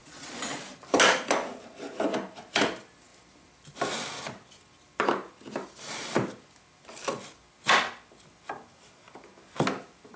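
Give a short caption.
Wooden boards being handled on a workbench: scattered knocks as they are set down, and sliding scrapes.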